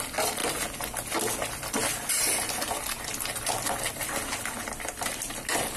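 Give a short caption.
A perforated steel spoon stirring a thick masala gravy with paneer cubes in a stainless-steel kadai: irregular scrapes and taps of metal on the pan.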